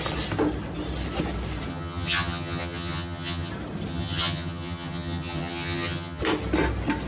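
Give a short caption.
Clear plastic wrap crinkling and styrofoam packing squeaking as an electric grill base is handled and lifted out of its box, with a few sharp crackles.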